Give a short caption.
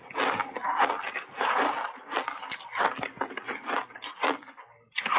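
Close-up crunching of refrozen shaved ice with milk powder as a person bites and chews a mouthful, in rapid crunches.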